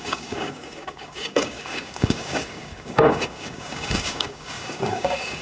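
A wooden panel being pushed and worked down into the slots of wooden feet: wood knocking and rubbing on wood, with a few light knocks and one sharp, loud knock about three seconds in as it seats.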